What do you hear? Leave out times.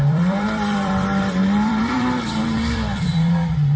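Comp safari off-road racing buggies' engines revving hard as they power across loose sand, the pitch climbing and dropping again and again with throttle and gear changes. The sound switches abruptly a few times from one car to another.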